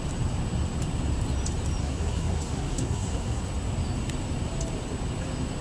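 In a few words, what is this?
songbirds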